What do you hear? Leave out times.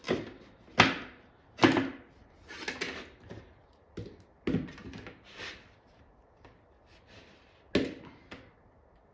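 Plexiglass pieces and tools being picked up, set down and shifted on a wooden workbench: irregular knocks, taps and short scrapes, a few of them sharp and loud.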